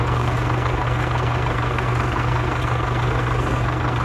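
Tractor engine idling steadily, an even low drone with no change in pace.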